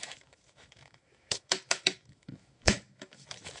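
Folded paper fortune teller being handled in the hands: faint paper rustling, with a quick run of sharp clicks and snaps about one and a half seconds in and one louder snap near three seconds.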